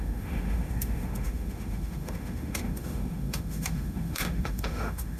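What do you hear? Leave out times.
Soldering work on a calculator circuit board: small scattered clicks and scrapes of the soldering iron tip and wires against the board and plastic case.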